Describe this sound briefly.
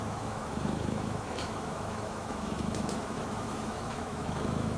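A calico cat purring steadily, the purr rising and falling in a slow rhythm.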